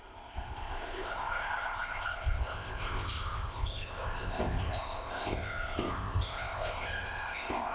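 A basketball dribbled on a hardwood court during play, with repeated bounces under short high squeaks and voices on the court.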